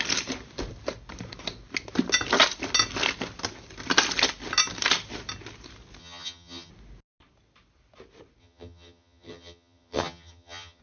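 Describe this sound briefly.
Hands pressing a thin clear plastic sheet over puffed-up slime, which crinkles and crackles.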